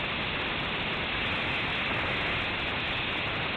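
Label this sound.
wind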